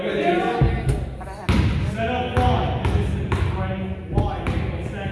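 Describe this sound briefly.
A basketball bouncing a few times on a hardwood gym floor at irregular intervals, over steady chatter of voices.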